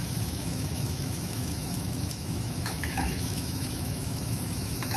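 Onion, tomato and capsicum sizzling steadily in oil in a frying pan, with a few light clicks.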